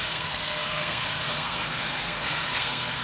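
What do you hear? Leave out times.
Large log band saw running as a log is fed through the blade: a steady, high hiss of the blade cutting wood, with two short sharp knocks.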